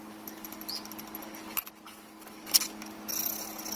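Sped-up (four times) sound of hand-tapping a 6BA thread in a small metal part held in a bench vise: faint ticks and a few sharp clicks, then a high scraping hiss about three seconds in.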